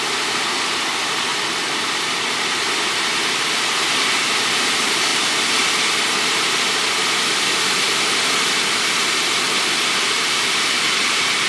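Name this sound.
wind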